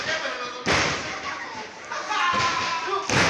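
Two heavy thuds of wrestlers' bodies landing on the wrestling ring, one about half a second in and a louder one near the end.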